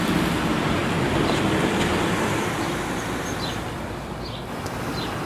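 Street traffic: a passing vehicle's engine and tyre noise, fading over a few seconds. A bird chirps a few short notes in the second half.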